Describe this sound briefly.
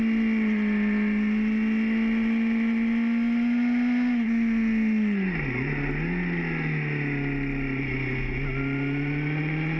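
Suzuki GSR 750's inline-four engine heard from the rider's seat on track.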